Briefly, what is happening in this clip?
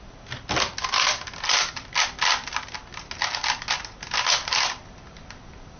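Type C DIY 3x3 speedcube being turned fast during a timed solve.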